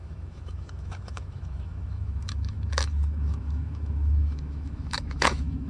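Light handling noises as a wooden shelf board and its packaging are handled: a few sharp clicks and taps, with a plastic bag crinkling about five seconds in. Under them runs a steady low rumble that swells about four seconds in.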